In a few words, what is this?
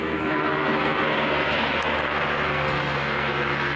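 paramotor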